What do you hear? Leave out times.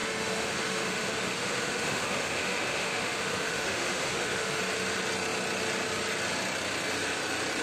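Warp-knitting netting machine running at speed: a loud, steady, fast mechanical clatter over a constant hum.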